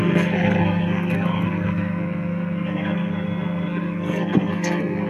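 Kitchen appliance running with a steady hum, with a single short click a little over four and a half seconds in.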